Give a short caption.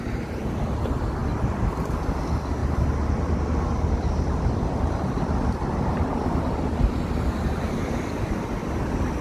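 City street traffic: cars passing on a multi-lane road.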